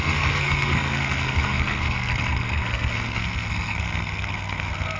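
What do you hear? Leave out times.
Dune buggy engine running steadily as the buggy drives across sand, with wind noise over the open vehicle.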